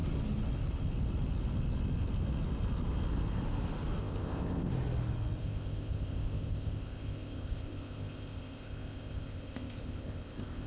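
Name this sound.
wind noise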